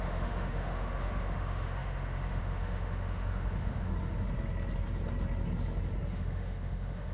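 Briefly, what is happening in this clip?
Belarus 825 tractor's diesel engine running steadily as it hauls a loaded trailer along a dirt track and moves off away.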